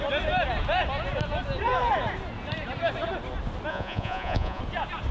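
Players calling and shouting across a football pitch, with wind rumbling on the microphone and a few sharp thumps in the second half.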